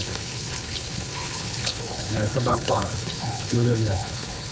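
Fish and meat sizzling on a small round grill: a steady hiss, with quiet voices now and then.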